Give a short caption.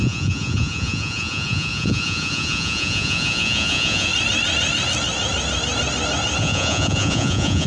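Class 350 Desiro electric multiple unit moving off, its traction motors giving a whine of several tones that slowly rise in pitch.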